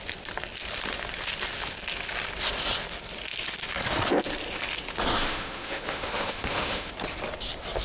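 Dyed gym chalk being crushed and crumbled by hand: a steady crackly crunching of chalk pieces and powder, with a couple of sharper, louder crunches about halfway through.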